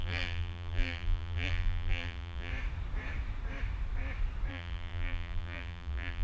草楠濕地, 南投縣埔里鎮桃米里 - Bird calls
Bird sounds, Morning in the wetlands